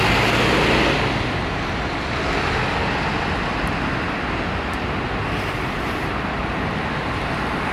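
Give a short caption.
Road traffic noise, a steady hum of vehicles on a street.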